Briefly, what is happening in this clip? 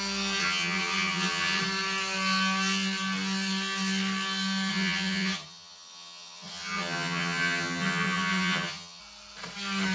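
Fein MultiMaster oscillating multi-tool cutting through a melamine-faced chipboard panel, a steady buzzing tone.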